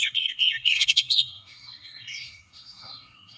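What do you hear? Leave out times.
Oriental magpie-robin singing.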